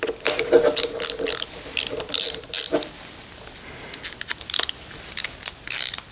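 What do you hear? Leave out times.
Ratcheting hex driver clicking in quick bursts as it backs off the screws of a gas-key staking tool clamped on an AR-15 bolt carrier.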